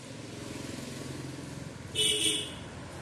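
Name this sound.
traffic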